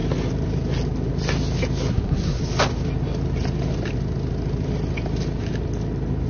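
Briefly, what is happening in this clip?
A person eating crackers close to the microphone.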